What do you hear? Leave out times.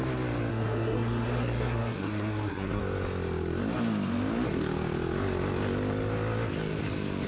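Cannondale quad's single-cylinder four-stroke engine under way, its revs climbing and dropping again and again as the throttle is worked and the gears change.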